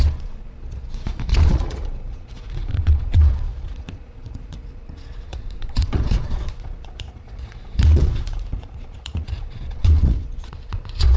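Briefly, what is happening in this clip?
Carving knife slicing into hard black locust (Robinia) wood.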